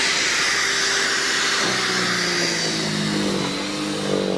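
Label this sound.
snow thrower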